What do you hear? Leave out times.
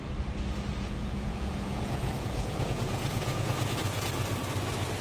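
Two ALCO diesel-electric locomotives, an NSW 44 class and a 45 class, working a passenger train, their engines running steadily under load as they approach and go past. The sound grows louder into a heavy rumble of wheels clacking over the rail joints as the carriages roll by.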